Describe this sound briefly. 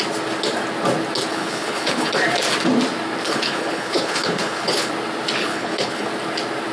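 Irregular light clicks and taps of a stylus on a tablet screen while handwriting, over a faint steady hum.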